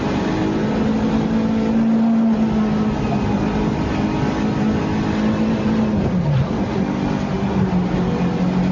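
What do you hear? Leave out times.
Renault Clio Cup race car's four-cylinder engine running hard at high revs.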